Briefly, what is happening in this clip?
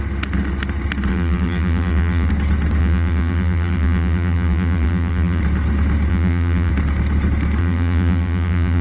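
Cessna 172's piston engine and propeller running, heard inside the cabin as a loud, steady drone.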